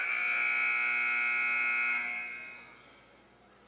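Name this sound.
buzzer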